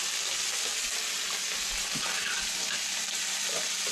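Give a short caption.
Diced potatoes and sausage frying in a skillet.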